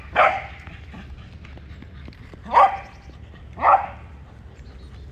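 Corgi barking: four short, sharp barks, two in quick succession at the start, then two more about a second apart a few seconds in.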